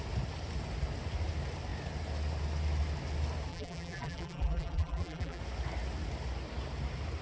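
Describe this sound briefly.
Steady outdoor background noise.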